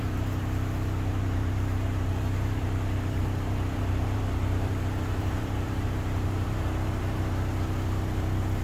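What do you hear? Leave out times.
Food truck's engine idling steadily with a low, even hum.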